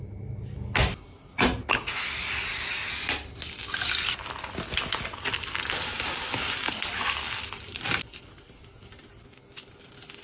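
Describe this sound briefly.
Kitchen food-preparation sounds: sharp clinks and knocks of utensils against dishes or pans, scattered through the clip.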